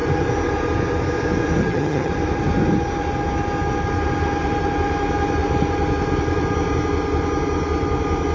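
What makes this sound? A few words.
diesel locomotive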